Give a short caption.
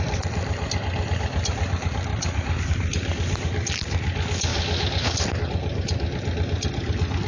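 An engine runs steadily with a low, evenly pulsing rumble.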